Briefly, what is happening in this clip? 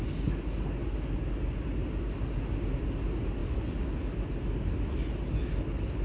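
Steady low rumble inside the passenger car of an ES2G Lastochka electric train running between stations, wheels on rail, with faint scattered clicks.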